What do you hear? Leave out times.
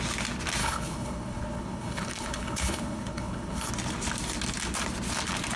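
Plastic mailing envelope being slit with a folding knife and torn open, its plastic crinkling and rustling through the handling.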